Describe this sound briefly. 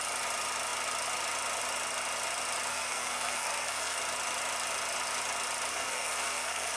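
A steady, unchanging machine-like hum with hiss and a few constant tones, with no separate events.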